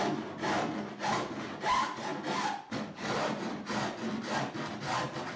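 Hand file rasping along the sharp fibreglass edge at the sheer of a cedar-strip canoe hull, in about a dozen loud strokes pushed inward. It is trimming away the still-green epoxy-and-glass overhang so the edge is safe to touch.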